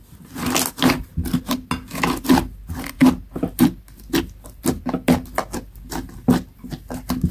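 Pink glitter slime being squished, pressed and spread by hand in a glass dish: a quick, irregular run of sticky pops and crackles, several a second.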